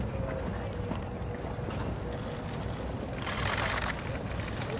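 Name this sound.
voices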